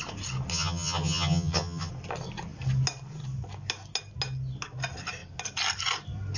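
Metal spoon stirring thick gram-flour batter on a ceramic plate, with irregular clinks and scrapes as it knocks and drags against the plate.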